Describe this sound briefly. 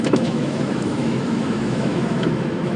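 Inside a car's cabin: a steady low rumble from the car as it waits in a queue of traffic, with a couple of light clicks.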